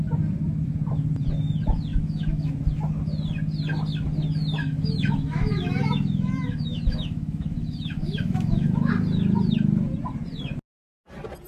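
Chickens clucking, with many short, high, falling calls coming several times a second, over a steady low hum. The sound cuts off suddenly near the end.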